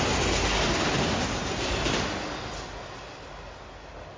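Freight train of autorack cars passing close at speed, steel wheels on the rails making a loud, even rumble that fades away about two seconds in as the end of the train goes by and recedes.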